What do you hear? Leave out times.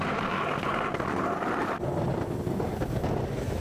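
Bobcat skid steer's diesel engine running steadily under load while pushing wet, heavy snow with a box pusher.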